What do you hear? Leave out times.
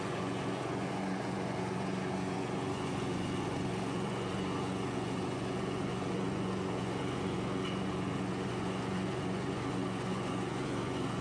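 Walk-behind gasoline lawn mower engine running steadily at a constant speed while mowing grass.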